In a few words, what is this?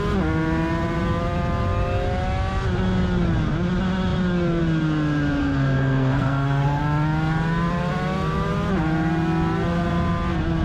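motorcycle engine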